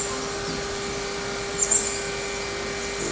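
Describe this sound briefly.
Steady mechanical hum of one pitch.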